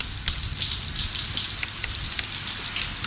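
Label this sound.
rain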